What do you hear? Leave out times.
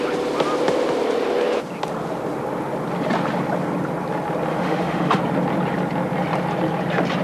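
Boat engine running with a steady drone.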